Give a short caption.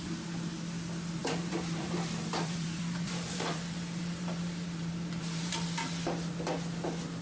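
Stir-frying in a wok over a high-flame restaurant wok burner: the metal ladle scrapes and clanks against the wok again and again amid sizzling, over a steady low hum.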